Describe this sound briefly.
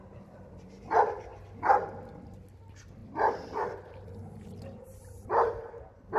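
Anatolian shepherd dog barking.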